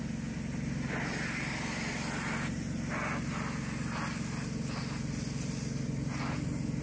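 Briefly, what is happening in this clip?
Truck-mounted carpet-cleaning extractor running, its vacuum drawing air and water through an upholstery wand pulled across microfiber cushions.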